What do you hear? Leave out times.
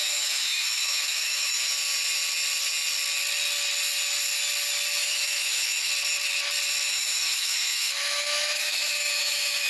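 Electric angle grinder running steadily with a high whine while its disc cuts into a steel sprocket, throwing sparks. The whine wavers briefly a few times as the disc is pressed into the metal and eased off.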